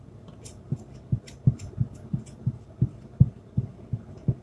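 Soft low thumps, about three a second, from a hand rubbing and pressing an adhesive silkscreen transfer down onto a chalkboard sign, with a few faint clicks.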